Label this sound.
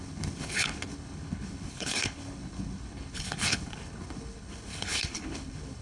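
card pack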